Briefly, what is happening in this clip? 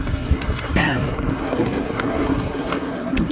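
Mountain bike rolling along a dirt trail: wind buffeting the rider's camera microphone over tyre rumble and a steady hum, with a few sharp knocks and rattles from the bike on rough ground.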